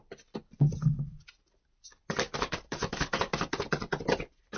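Tarot cards being shuffled by hand: quick runs of small papery slaps and clicks, pausing briefly and starting again about two seconds in for a couple of seconds. A short low hum comes about a second in.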